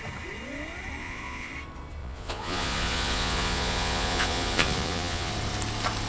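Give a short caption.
Nissan e-POWER car.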